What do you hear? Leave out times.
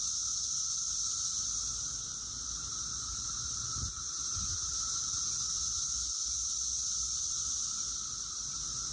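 Chorus of Brood X periodical cicadas.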